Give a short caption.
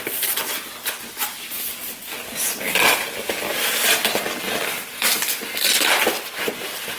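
Cardboard gift box and tissue paper being handled as clothes are unpacked: scattered rustling, crinkling and light clicks.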